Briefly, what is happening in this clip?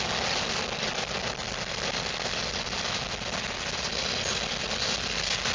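Freight cars of a long mixed freight train rolling past at close range.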